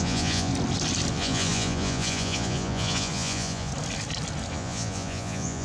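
Dry fallen leaves crackling and rustling underfoot, an irregular scatter of light crackles over a low steady rumble.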